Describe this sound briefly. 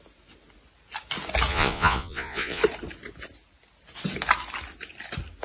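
Rottweiler chewing and crunching raw meat, in several short runs of crunching and smacking with quiet pauses between bites.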